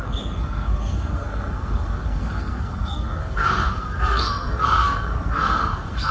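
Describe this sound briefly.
A bird calling in short runs of four or five calls.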